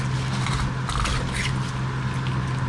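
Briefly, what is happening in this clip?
Kitchen knife and rockfish being handled on a wooden cutting board while the fish is cleaned: scattered knocks, taps and scrapes.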